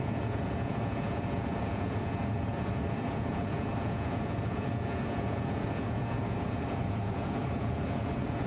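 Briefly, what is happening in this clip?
Cabin noise of an Avro RJ85 jet in its climb after take-off: its Honeywell LF507 turbofans run at a steady high power under an even rush of airflow. A few steady whining tones sit on top.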